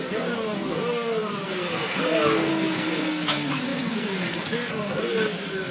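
Food sizzling on a hibachi (teppanyaki) griddle under voices, with a few sharp clicks about halfway through.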